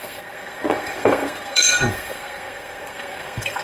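A drinking glass being handled on a counter: a few light knocks and one ringing clink about halfway through, with some liquid sounds.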